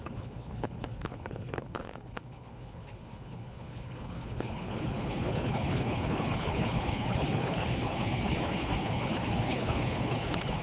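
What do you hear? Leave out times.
Cabin noise of a Taiwan High Speed Rail 700T electric train running at speed.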